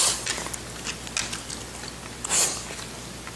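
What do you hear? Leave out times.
Xoloitzcuintli dog eating chopped food from a ceramic bowl: irregular wet chewing, smacking and licking, with sharp little clicks. The dog has only four fangs and no other teeth.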